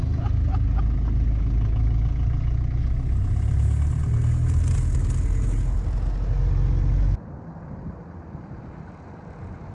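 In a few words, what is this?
car engine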